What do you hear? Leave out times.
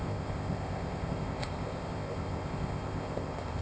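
Steady wind buffeting the microphone over water sloshing against a kayak hull, with a few faint sharp clicks scattered through.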